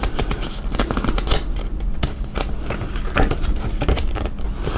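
Folded paper instruction leaflet being unfolded and handled, giving a string of irregular paper rustles and crackles.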